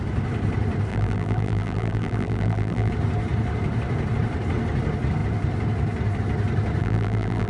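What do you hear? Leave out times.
Steam ploughing engine running steadily as it winds in its cable drum, hauling a tipping plough across the field: a steady low mechanical hum with faint steady tones above it.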